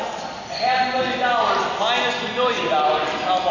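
Speech: a person talking in a gymnasium, the voice echoing off the hall.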